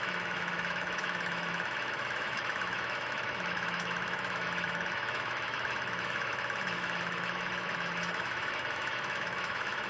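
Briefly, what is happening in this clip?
Film projector running: a steady mechanical whir and hiss.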